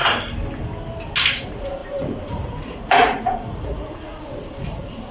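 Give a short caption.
A whisk knocking against the sides of a cooking pot while thick pudding is stirred.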